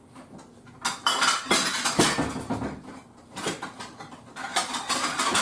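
Dishes and plates clattering and clinking as they are taken out and handled, in two spells of rattling with a short lull between.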